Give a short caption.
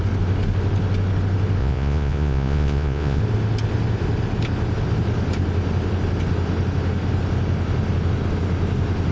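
Car driving slowly over snow-covered streets, heard from inside the cabin: a steady low engine and road hum with tyre noise on snow.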